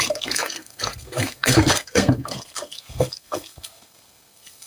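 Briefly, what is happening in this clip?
A metal spoon stirring and washing small fish in hot water in a plastic bowl.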